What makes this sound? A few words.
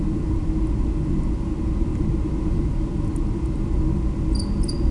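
cricket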